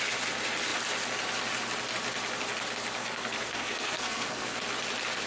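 Mushrooms and vegetables sizzling steadily in a frying pan, a constant crackling hiss.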